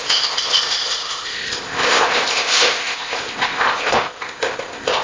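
Apple Jacks cereal pouring from its box into a bowl with a run of small rattling clicks, followed by the liner bag rustling. A sharp knock a little past two-thirds through, followed by a few lighter knocks, as the cereal box is set down on the table.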